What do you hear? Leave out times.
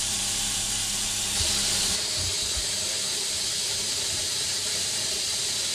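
A Hafco Metalmaster horizontal metal-cutting bandsaw cuts through a steel tube over a low motor hum, with the steady hiss of its compressed-air mist coolant sprayer.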